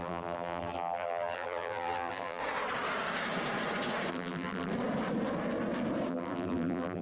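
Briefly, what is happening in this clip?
Turkish Air Force F-16 fighter's F110 turbofan, loud and continuous jet noise as it flies an aerobatic display.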